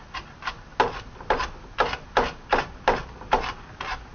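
Knife chopping celery on a wooden cutting board: a steady run of sharp knocks of the blade on the wood, about three a second.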